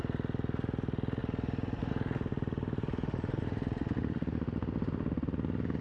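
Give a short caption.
KTM motocross bike's engine idling steadily, a fast, even firing rhythm with no revving.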